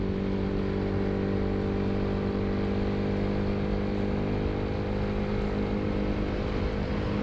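A Yamaha Mio scooter's single-cylinder four-stroke engine, bored up to 150 cc, running through its exhaust while the scooter cruises at a steady speed, with road and wind noise underneath. The engine note holds nearly constant throughout.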